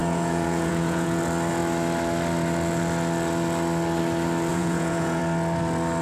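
A small fishing boat's motor running at a steady, unchanging pitch while under way, with water and wind rushing past the hull.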